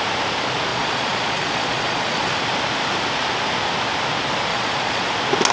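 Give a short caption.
Steady hiss of food sizzling in pans on a two-burner camp stove, with a few sharp clicks and taps of a spatula and plate.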